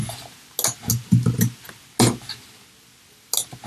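A few sharp clicks at irregular times, the loudest about two seconds in, with faint low sounds between them.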